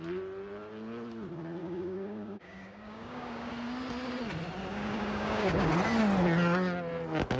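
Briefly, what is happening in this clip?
Škoda Fabia Rally2 rally cars at full throttle on a snow stage.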